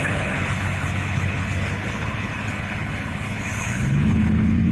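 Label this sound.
train and vehicles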